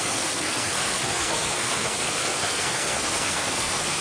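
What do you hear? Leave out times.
Fudō Falls, a tall waterfall sliding down a broad rock slab, rushing steadily with a heavy flow of water.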